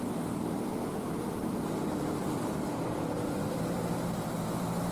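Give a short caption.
Heavy trucks' diesel engines running as they pass on the road with other traffic.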